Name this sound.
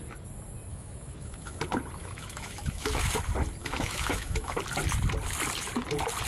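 water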